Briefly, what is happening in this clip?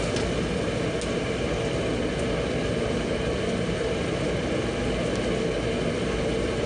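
Chopped onions sizzling in oil in a steel wok, stirred with a metal spatula that scrapes and clicks against the pan, over a steady drone from the gas wok burner and kitchen.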